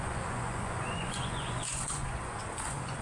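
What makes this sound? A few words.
cracker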